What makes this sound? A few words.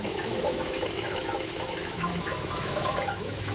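pouring liquid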